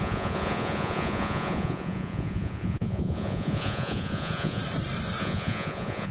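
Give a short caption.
Metal lathe running with a steady low hum while screw-cutting an internal thread in a brass nut.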